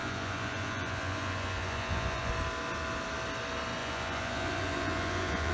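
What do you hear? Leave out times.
Electric hot-water pressure washer running steadily, its motor and pump giving a constant hum and whine over the rush of its burner firing, growing gradually louder.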